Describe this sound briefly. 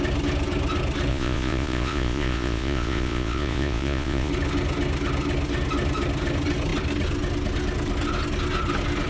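UTB U445 DT tractor's diesel engine idling steadily, heard from inside its cab.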